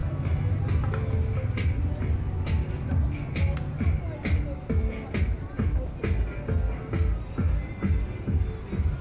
新崛江商圈, Kaohsiung City - Shopping district
Walking through the shopping district